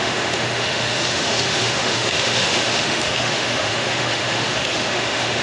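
Breaded sheepshead fillets pan-frying in hot oil in a stainless steel skillet: a steady sizzle with scattered crackles and pops.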